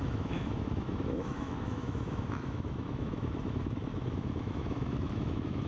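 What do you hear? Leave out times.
Several motocross dirt bikes idling together at close range, with the nearest engine (the Yamaha carrying the camera) loudest.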